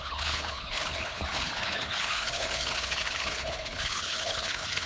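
Toy remote-control monster trucks running on a gritty dirt path: their small electric motors whine with a wavering pitch, and their tyres scrabble on the grit.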